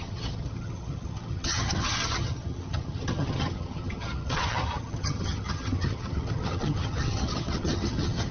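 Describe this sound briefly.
Plastic plug trays and cardboard packing rubbing and scraping as they are handled, in short bursts with scattered small knocks.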